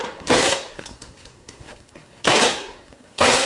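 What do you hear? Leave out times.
Nail gun firing repeatedly as nails are shot through flexible crown moulding into the wall.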